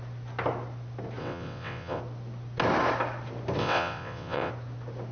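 Plastic keeper pins of a C7 Corvette's hood vent snapping loose as they are pried out with trim-removal tools: a string of sharp clicks and snaps, the loudest nearly three seconds in.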